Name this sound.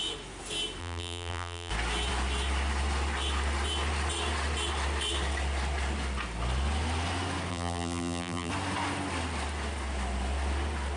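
truck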